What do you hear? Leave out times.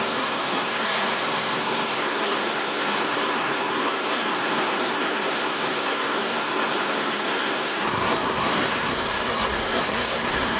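Steady jet aircraft engine noise.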